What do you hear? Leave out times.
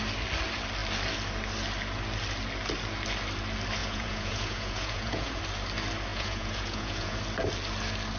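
Bangus (milkfish) sisig sizzling in a hot pan as two wooden spatulas stir and toss it, with scattered sharp knocks of the spatulas against the pan over a steady low hum.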